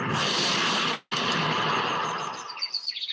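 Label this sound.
birds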